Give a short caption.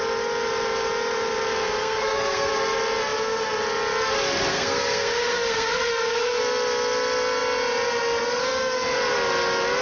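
FPV racing quadcopter's motors and propellers whining, heard from its onboard camera.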